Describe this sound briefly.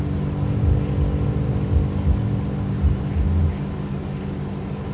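Steady high-pitched insect drone over the low, uneven running of idling vehicle engines.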